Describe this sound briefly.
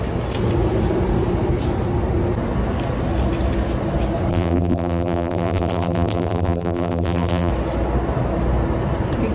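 Paper envelope and papers being handled and opened by hand.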